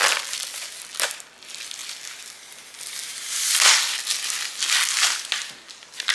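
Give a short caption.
Clear plastic shrink-wrap being torn and peeled off a vinyl LP sleeve, crinkling and crackling.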